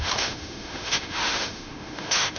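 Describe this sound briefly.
A metal clam rake digging into wet sand and shell.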